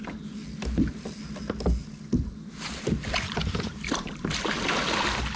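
A hooked European sea bass thrashing and splashing at the surface beside the kayak, starting about two and a half seconds in, with scattered clicks and knocks of handled tackle and gear before it.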